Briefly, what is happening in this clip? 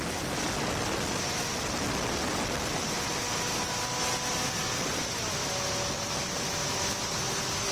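Vintage open sports car at racing speed, recorded on board: its engine running hard under heavy wind rush, the engine note climbing slowly and dropping back at a couple of gear changes.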